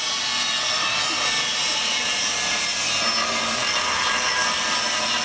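Handheld angle grinder cutting into the end of a steel tractor silencer pipe: a steady high-pitched whine with harsh grinding noise that does not let up.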